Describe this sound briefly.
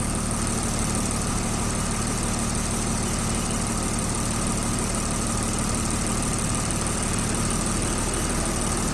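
BMW 5 Series engine idling steadily at about 750 rpm on LPG, with the clicking of its Tartarini EVO 08 gas injectors, while the gas system's control unit calibrates the new injectors at idle.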